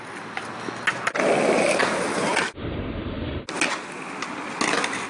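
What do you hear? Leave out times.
Skateboards on concrete: the hard wheels roll with a steady grind, broken by sharp snaps and clacks as the board is popped, flipped and landed. The sound changes abruptly several times.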